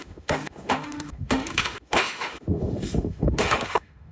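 Axe chopping through the ice crust on a galvanized steel stock tank: repeated hard blows about two a second, each with ice cracking and shattering, several leaving a short metallic ring from the tank.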